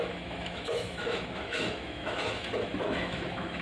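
Kitchen utensils and cookware handled off to the side, giving a series of irregular light knocks and clinks.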